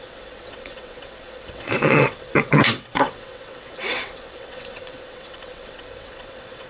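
Hands handling fly-tying tools and materials at the vise: a short rustle about one and a half seconds in, then three sharp clicks and a softer rustle a second later, over a faint steady hum.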